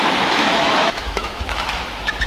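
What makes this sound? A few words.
crowd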